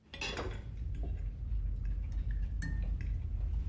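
Cutlery clinking and scraping on china plates at a dinner table. It opens with a sharp clatter just under half a second in, then goes on as scattered light clinks over a low steady hum.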